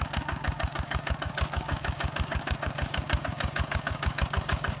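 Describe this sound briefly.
Walking tractor's single-cylinder diesel engine running steadily under load as it pulls a disc plow through soil, with a rapid, even thumping beat.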